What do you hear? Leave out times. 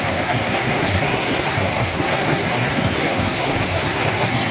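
Jungle stream running over rocks: a steady rush of water.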